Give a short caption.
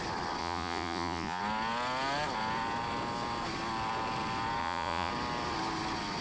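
2023 Yamaha XT250's single-cylinder four-stroke engine running at a steady cruise.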